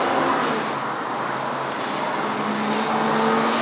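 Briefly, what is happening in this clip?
Steady city road traffic noise, with the hum of passing vehicles swelling and fading.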